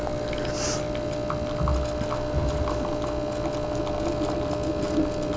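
Breville Barista Touch espresso machine's vibratory pump running during shot extraction, a faint steady hum, with a brief soft hiss about half a second in.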